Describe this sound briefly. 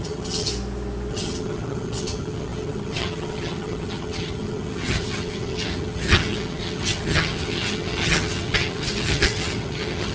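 A steady low hum with a few pitched lines, overlaid by scattered faint clicks and light taps.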